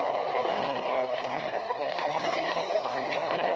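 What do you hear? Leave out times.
Plarail toy train running along plastic track: its small battery motor and gears whir steadily while the wheels give off a continuous rattle of fine clicks.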